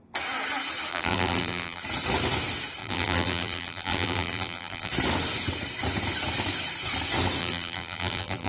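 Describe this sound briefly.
6.0-litre LS V8 swapped into a BMW 335i, with open exhaust manifolds and no exhaust fitted, fired up on its first starts.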